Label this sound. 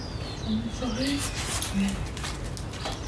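bird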